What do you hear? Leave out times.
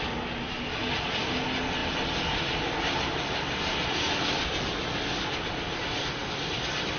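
Airbus H145 rescue helicopter's twin turbine engines and rotor running: a steady drone with a faint high whine.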